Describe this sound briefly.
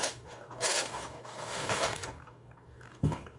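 A Funko Pop's cardboard box and plastic packaging being handled and opened.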